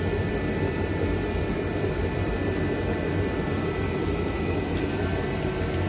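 Steady low droning background noise with a faint, steady high whine, as from a running fan or motor; no clear single events.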